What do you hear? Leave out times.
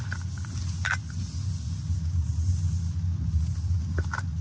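Cabin noise inside a BYD Seal electric sedan driving at low speed on a wet track.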